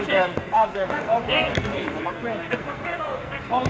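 Small-sided football on an artificial pitch: the ball is kicked several times with sharp thuds, among short calls and shouts from the players.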